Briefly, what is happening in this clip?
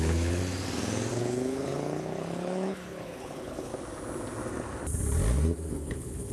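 1983 Audi Quattro's turbocharged five-cylinder engine running through a custom turbo-back exhaust and revved in a string of short throttle blips, each rising and falling back to idle. Its idle is lumpy, as if it had an aggressive cam, which the owner puts down to the K-Jetronic fuel injection being unhappy after the car has sat.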